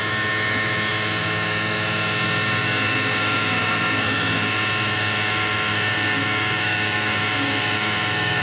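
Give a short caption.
Kemei KM-6330 battery shaver's motor running with a steady, even buzz, its pop-up long-hair trimmer raised and moved over forearm hair.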